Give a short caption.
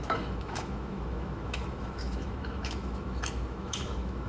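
Close-up mouth sounds of a person eating braised pork knuckle: chewing and lip-smacking with scattered short wet clicks.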